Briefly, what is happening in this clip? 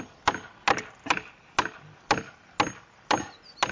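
Claw hammer driving nails into rough wooden planks.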